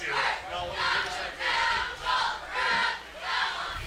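Stadium crowd voices chanting and shouting in a steady repeated rhythm, about one swell every half second.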